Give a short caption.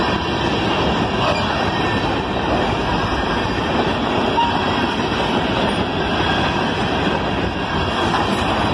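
Freight train cars rolling past: a steady noise of steel wheels running on the rails, with a few brief knocks.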